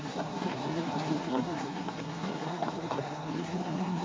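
High-speed mobility scooter riding over a rough off-road trail: a steady electric motor hum with scattered knocks and rattles from the bumps.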